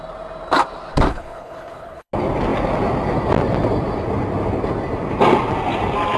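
Sharp knocks and a heavy thump over a steady hum, then, after an abrupt cut, steady road traffic noise with two more knocks.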